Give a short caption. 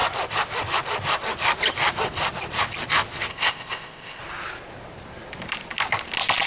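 Hand saw cutting a small tree.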